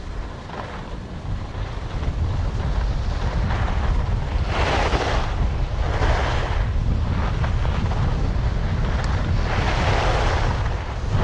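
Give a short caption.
Wind buffeting the microphone with a heavy low rumble.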